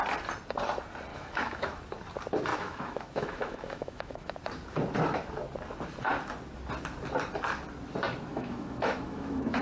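Footsteps crunching and scuffing over rubble and rubbish on a floor, with scattered irregular knocks and clicks; one sharp knock about six seconds in is the loudest.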